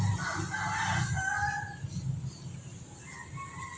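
A rooster crowing in the distance: one faint, drawn-out crow lasting about a second and a half.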